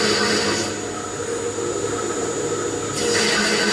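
RMT TGB14 CNC pipe threading machine running, its rotating tool head turning at the end of a ductile iron pipe: a steady machine hum with a hiss over it. The hiss drops away for about two seconds in the middle, then returns.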